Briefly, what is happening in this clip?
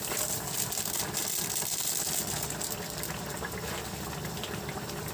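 Pork chops and potatoes simmering in sauce in a metal wok on a gas burner: a steady bubbling.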